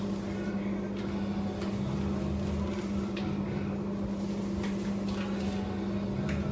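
Paint roller working thick, wet popcorn ceiling texture, giving a few faint, soft sticky crackles, over a steady low hum.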